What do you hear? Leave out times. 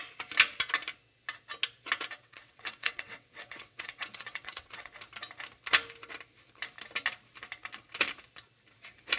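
Metal hand tools clicking and ticking in quick, irregular clusters as bolts are tightened with a hex key through an aluminium plate.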